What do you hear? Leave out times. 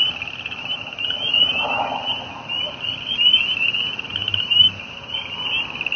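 Night chorus of frogs and crickets: many overlapping high chirps merging into a steady, unbroken shrill.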